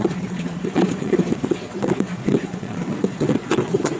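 Irregular light clicks and knocks, more than a dozen, unevenly spaced, over a faint steady hum.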